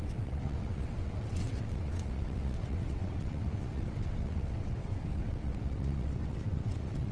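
Steady low cabin roar of an Airbus A320 in flight on its landing approach, with engine and airflow noise heard from a window seat inside the cabin and the flaps extended. A couple of faint light ticks about one and a half seconds in.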